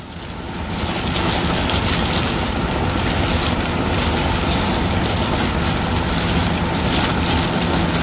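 Steady background rush and low hum of a restaurant dining room, starting and stopping abruptly.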